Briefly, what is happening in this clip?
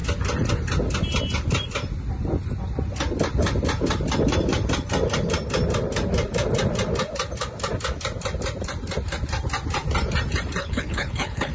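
Heavy diesel construction machinery running continuously, with a rapid, even knocking throughout.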